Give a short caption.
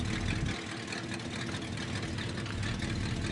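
1978 Chevrolet pickup's engine running as the truck pulls away down the driveway.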